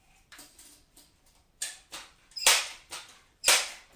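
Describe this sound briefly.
A string of faint clicks.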